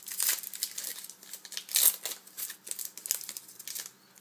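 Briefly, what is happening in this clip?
Foil wrapper of a trading-card pack crinkling and crackling as it is torn open by hand.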